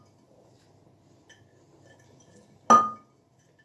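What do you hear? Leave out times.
Glass jar clinking and knocking as green peppers are packed into it by hand.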